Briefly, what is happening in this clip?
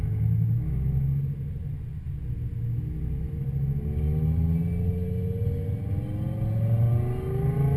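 Car engine pulling through the gears while driving.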